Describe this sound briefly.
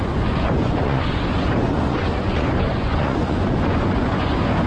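Wind buffeting the helmet-mounted camera's microphone while riding an electric scooter at speed: a steady, loud rushing noise with no breaks.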